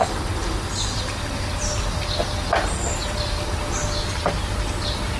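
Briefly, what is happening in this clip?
Small birds chirping in short, scattered calls over a steady low background rumble, with a few sharp clicks.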